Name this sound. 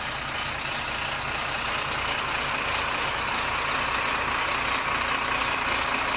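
bus engine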